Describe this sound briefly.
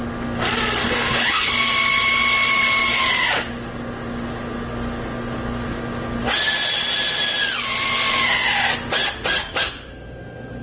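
Pneumatic air ratchet running in the bolts of the front axle's intermediate-shaft housing in a series of bursts.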